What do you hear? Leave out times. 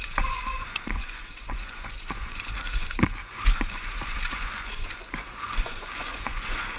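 Mountain bike descending a rough dirt downhill trail, heard from a helmet-mounted camera: a steady rush and low rumble of tyres and wind, broken by frequent sharp knocks and rattles as the bike hits bumps.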